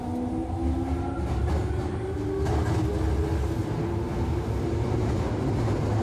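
Toei Asakusa Line 5300 series subway car running, heard from inside the car directly above its VVVF inverter. The inverter and motor whine sounds as several steady tones that shift in steps over the low rumble of the running gear. The wheels give a couple of clacks over rail joints about two to three seconds in.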